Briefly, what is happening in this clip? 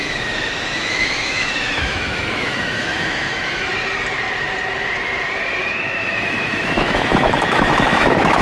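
Storm wind howling, its whistle rising and falling continuously, with two long, louder rushes of noise from the gale.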